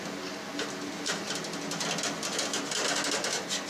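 Wire cheese harp drawn through firm cheese curd, its wires ticking and scratching against the stainless-steel vat in a quick run of small clicks. A faint low hum comes and goes in the background.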